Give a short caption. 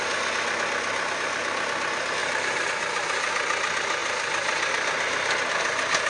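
Tractor diesel engine idling steadily, loud and close.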